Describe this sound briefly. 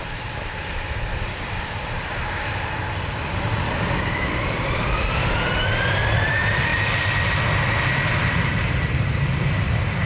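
Boeing 737-800's CFM56-7B24 turbofans spooling up for takeoff.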